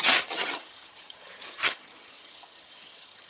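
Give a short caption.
Handling noise.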